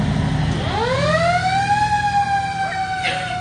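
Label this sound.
siren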